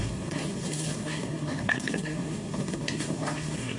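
Minced pork and shrimp paste being scraped out of a food processor bowl into a glass mixing bowl with a silicone spatula: soft squishing with a few light knocks and clinks of glass and plastic, the sharpest about two seconds in, over a steady low hum.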